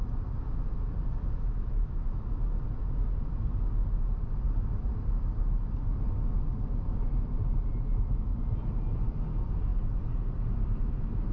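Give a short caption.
2023 Chevrolet Tahoe Premier with its 5.3 L V8 driving along: a steady low rumble of engine and road noise.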